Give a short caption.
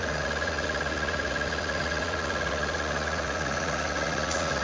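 Southwestern TRAK DPM CNC bed mill running, a steady machine hum with a thin whine.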